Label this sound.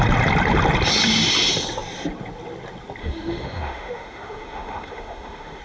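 scuba regulator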